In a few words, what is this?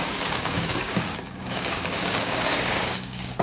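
packaging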